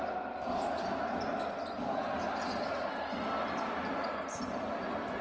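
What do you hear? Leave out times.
Basketball bouncing on a hardwood court as players dribble during live game play, with short sharp impacts and voices ringing through a large indoor arena.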